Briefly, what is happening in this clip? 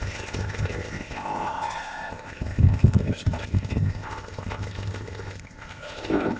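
Water pouring from a pipe into a white plastic poultry drinker bottle, the stream splashing as it fills.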